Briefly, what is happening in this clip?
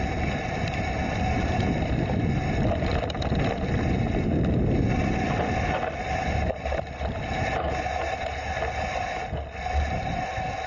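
Mountain bike ridden down a dirt singletrack: tyres rolling over the trail, the bike rattling over bumps and wind rushing past the microphone.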